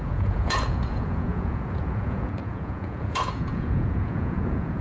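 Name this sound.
softball bat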